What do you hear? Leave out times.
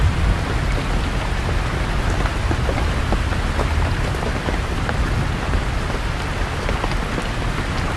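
Heavy rain falling steadily on a canvas tent, a dense hiss of many small drop taps.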